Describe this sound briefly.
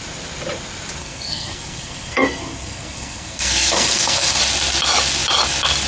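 Spiced chicken frying in a hot metal wok.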